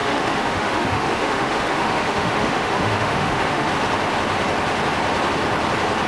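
Steady drone and hiss of a fishing boat's engine running, unchanging in level.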